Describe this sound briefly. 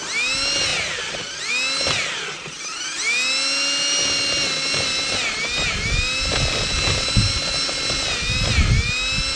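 Cordless drill boring into soil: its motor whine repeatedly speeds up and bogs down as the bit bites into the dirt.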